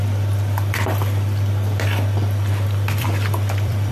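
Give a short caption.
A metal spoon tossing raw chicken wings in a wet marinade in a bowl: soft squishing with scattered clicks of the spoon against the bowl.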